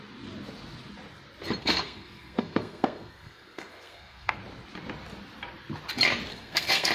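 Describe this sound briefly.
Small metal sewing machine accessory parts clinking and clattering as they are picked out of the machine's oil pan and set down on the table top, with irregular knocks and handling noise.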